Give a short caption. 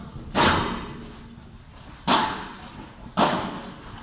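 Padel rally.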